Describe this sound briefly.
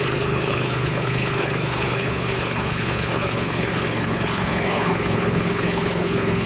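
2022 Triumph Street Twin's 900 cc parallel-twin engine running under way at a steady pitch.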